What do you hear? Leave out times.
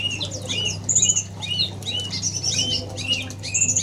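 Small birds chirping and twittering.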